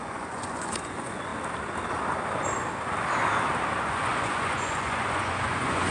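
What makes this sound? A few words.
insects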